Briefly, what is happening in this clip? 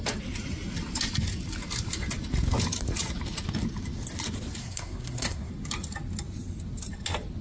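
A baby chipmunk's claws clicking and scrabbling on a clear plastic tube as it climbs through it: faint, irregular ticks.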